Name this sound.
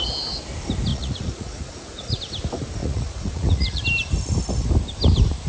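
birdsong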